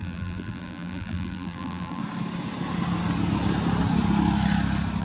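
A motor vehicle's engine running, with a steady low hum that grows louder to a peak about four seconds in and then eases off.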